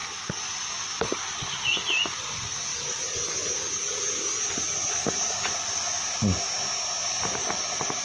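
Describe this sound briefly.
Steady high-pitched insect chorus over quiet outdoor background.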